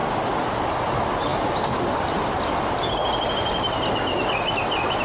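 Steady rush of a fast mountain stream tumbling over rocks. Above it a bird gives a few short high chirps and, about three seconds in, a long pulsed call that slowly falls in pitch.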